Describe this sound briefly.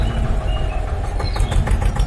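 Small electric motor of a homemade toy tractor running with a fast rattle as it drives, while birds chirp.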